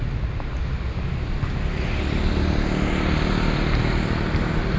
中山區大直里, Taipei City - Walking across the different streets
Walking across the different streets, Traffic Sound, Sunny mild weather
Please turn up the volume
Binaural recordings, Zoom H4n+ Soundman OKM II
Zhongshan District, Taipei City, Taiwan, 16 February